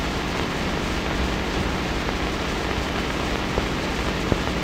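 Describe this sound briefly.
Steady low hiss of an old 16mm film soundtrack, with a couple of faint ticks.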